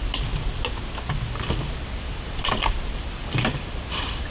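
A series of about six sharp clicks and knocks, irregularly spaced, the loudest just under three seconds in, as gear on the ground, such as plastic bottles and cups, is handled. A steady high insect drone runs underneath.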